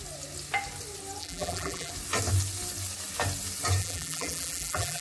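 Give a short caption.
Diced boiled potatoes sizzling in ghee in a stainless steel pan.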